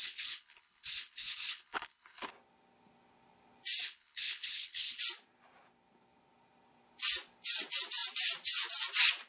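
Compressed-air blow gun fired in short hissing blasts, in four clusters of a few puffs each, blowing a slip-cast piece loose from its plaster mold.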